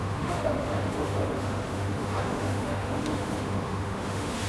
Gare Sncf, Bd Frédéric Mistral, Narbonne, France - train station Narbonne
train station Narbonne
Captation : Zoomh4n
Occitanie, France métropolitaine, France, 30 April 2022, 15:05